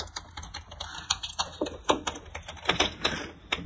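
A bunch of keys clicking and jingling against a metal door's lock as a key is fumbled into the keyhole and tried: a rapid, irregular run of small metallic clicks.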